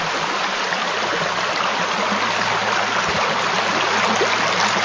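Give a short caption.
Shallow creek water rushing over rocks in a riffle, a steady rush that grows louder and louder.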